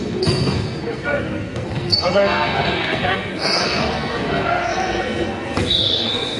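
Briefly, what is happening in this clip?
Volleyball rally on a gym's hardwood court: the ball is struck by hands a few times, sneakers squeak briefly on the floor, and players' voices call out, all echoing in the large hall.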